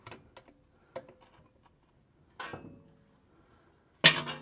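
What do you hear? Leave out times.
A string of separate metal clanks and clinks as steel parts and tools are handled.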